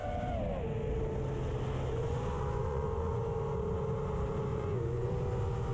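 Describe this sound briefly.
FPV quadcopter's brushless motors and propellers whining over a low rumble, heard up close from the onboard camera.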